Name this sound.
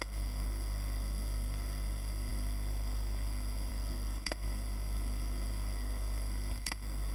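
computer mouse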